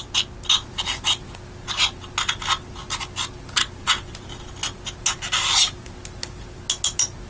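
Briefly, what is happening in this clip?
Thin metal tool scraping pressed eyeshadow out of its metal pan.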